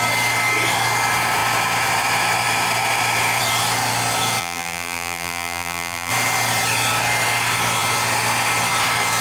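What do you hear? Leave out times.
Small handheld hair dryer running steadily, blowing fluid acrylic paint across a canvas: a steady rush of air with a thin high whine from the motor.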